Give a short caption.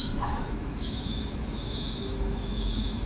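Birds chirping in a few short, high calls.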